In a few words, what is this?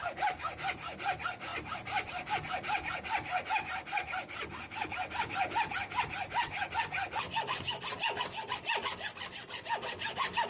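hacksaw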